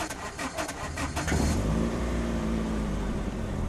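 Car engine cranked by the starter for about a second and a half, then catching and settling into a steady idle: the stalled engine starting again after being worked on.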